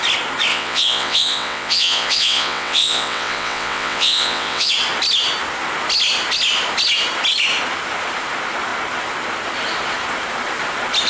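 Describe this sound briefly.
Javan myna (jalak kebo) calls: many short, sharp chirps and whistles, some in quick runs and some single, over a steady rain hiss from a rain-sound recording.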